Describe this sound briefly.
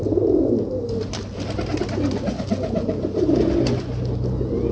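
Domestic pigeons cooing almost without pause, their low rolling coos overlapping one another.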